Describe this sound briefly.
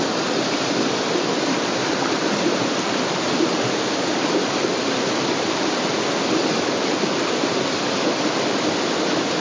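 Steady rush of white water tumbling down a rocky mountain-stream cascade.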